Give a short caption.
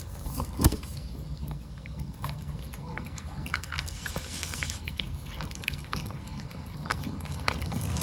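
Cats chewing dry kibble: faint, scattered crunching clicks.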